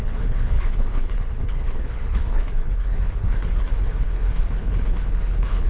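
Upper-deck cabin noise of a moving double-decker bus: a steady low rumble, with frequent small rattles and clicks.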